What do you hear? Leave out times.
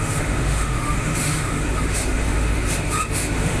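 Zetor 6340 tractor's diesel engine running steadily under load while pulling a plough through mud, heard from inside the cab, with small cab rattles and clicks.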